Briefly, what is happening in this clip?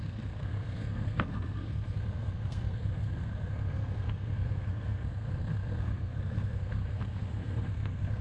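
Small boat's outboard motor running steadily at low speed, a constant low hum.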